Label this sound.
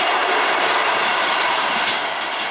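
passenger train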